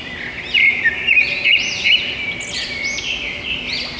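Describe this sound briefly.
Small birds chirping.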